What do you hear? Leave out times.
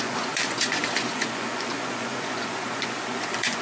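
Plastic toy train set.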